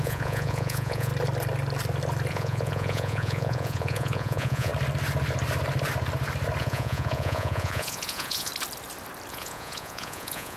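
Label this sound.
rooster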